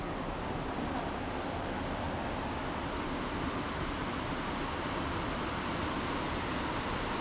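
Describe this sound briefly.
Steady, even rushing noise of open-air ambience.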